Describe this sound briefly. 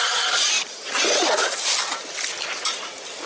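Milwaukee Fuel cordless drill spinning an ice auger into the ice, its motor running at a steady pitch.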